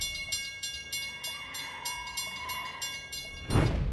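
Railroad crossing bell ringing in quick, even strikes, about four a second. A loud whoosh swells up near the end.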